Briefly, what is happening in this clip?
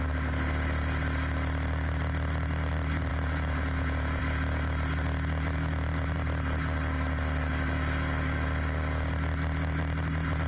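Quarter midget race car's small engine, heard from on board, running hard and steady with its pitch holding nearly level through the laps.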